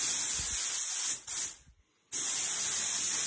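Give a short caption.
Compressed-air paint spray gun hissing as it sprays paint onto a steel bike frame.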